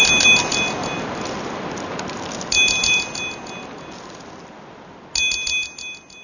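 End-of-countdown timer alert: a bright, high bell chime rung three times, about two and a half seconds apart. Each ring is a quick shimmer of strikes that dies away over about a second and a half. A soft background hiss fades out under the first ring.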